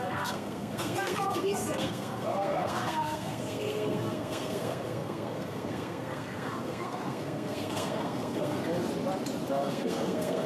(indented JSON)
{
  "title": "De Panne, Belgique - Local market",
  "date": "2018-11-17 10:00:00",
  "description": "On a sunny saturday morning, the local market of De Panne. The sellers speak three languages : dutch, french and a local dialect called west-vlaams.",
  "latitude": "51.10",
  "longitude": "2.59",
  "altitude": "12",
  "timezone": "Europe/Brussels"
}